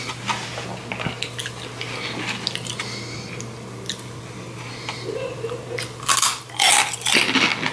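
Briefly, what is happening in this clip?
Crunchy Takis rolled corn tortilla chips bitten and chewed close to the microphone.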